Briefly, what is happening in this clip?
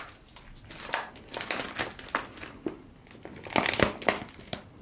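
Packaging crinkling and rustling as it is handled, in irregular bursts with a few sharper clicks.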